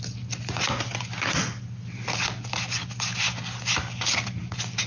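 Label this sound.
card pack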